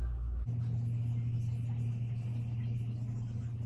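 A steady low hum that sets in about a second in, under faint soft rubbing and dabbing from a makeup sponge on skin as concealer is blended.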